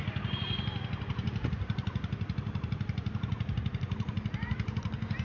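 A machine running in the background: a low, steady rumble with a fast, even pulse.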